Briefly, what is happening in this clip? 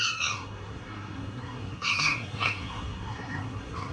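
Baby macaque crying in a series of high calls, each falling in pitch.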